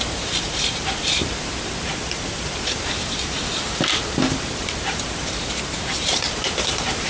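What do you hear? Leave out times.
Thin cardboard trivia cards handled over a wooden table: faint scattered rustles and taps.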